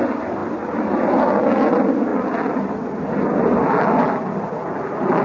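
Su-27 jet fighter flying overhead: a continuous jet rumble that swells and eases every second or two.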